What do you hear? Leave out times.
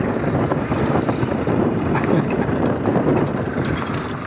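Land Rover Defender driving slowly past and away on a gravel track: engine running, with the tyres crunching over loose stones as a steady run of many small ticks.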